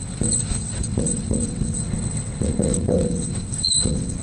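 Marker writing on a glass lightboard: faint short strokes and taps, with one brief high squeak a little before the end.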